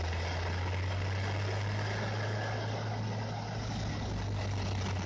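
Bandit Beast tracked horizontal grinder running flat out as it chews brush fed in by an excavator grapple: a loud, steady, low engine drone under a constant rush of grinding noise.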